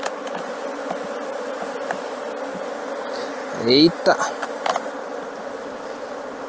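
Steady hum of a mass of honeybees flying around an opened hive. About three and a half seconds in there is a short exclamation, then a sharp knock.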